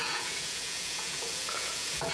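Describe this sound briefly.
Chopped vegetables sizzling steadily in bacon fat in a skillet, while a metal spoon scrapes them in and stirs, clinking against the dish and pan several times.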